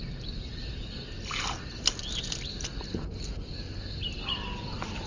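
Outdoor ambience: a steady low rumble with a few sharp clicks about one and a half seconds in and some short bird chirps near the end.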